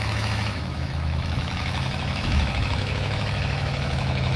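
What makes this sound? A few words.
buggy engine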